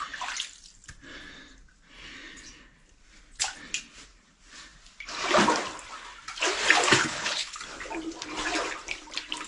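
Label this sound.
water splashing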